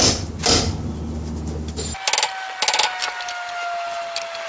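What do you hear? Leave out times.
Hammer blows on steel driving a new pinion bearing race into a Dana 35 axle housing, with the old race used as the driver.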